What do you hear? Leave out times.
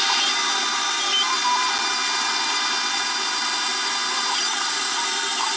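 CNC router milling a folding-knife handle scale: a steady high whine.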